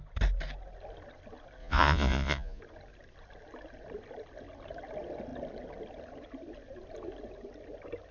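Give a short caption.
Steady rushing and gurgling of water flowing through a fish-ladder pool, recorded underwater by a GoPro in its housing, with a low rumble.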